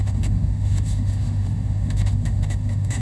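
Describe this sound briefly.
Marker pen writing on paper: a quick run of short scratchy strokes as Chinese characters are written, over a steady low hum.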